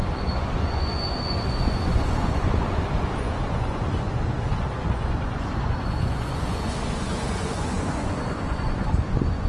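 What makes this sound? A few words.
traffic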